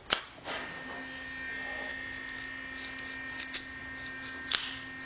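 Metal clicks and clinks of rocker-shaft parts being handled and fitted onto the shaft, the sharpest one about a third of a second in, a few more near the end. From about a second in, a steady machine hum with a high whine runs underneath.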